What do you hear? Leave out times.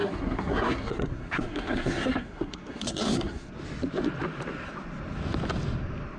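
A zip on a padded laptop sleeve pulled open in several short strokes, with scraping and rustling as the sleeve and the laptop inside are handled.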